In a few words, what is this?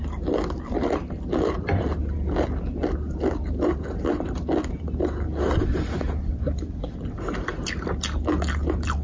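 chewing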